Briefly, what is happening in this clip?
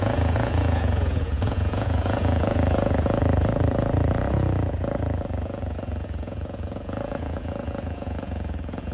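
Bajaj Platina motorcycle's single-cylinder engine running, with its exhaust muffled by a homemade DB killer plug fitted in the silencer tip.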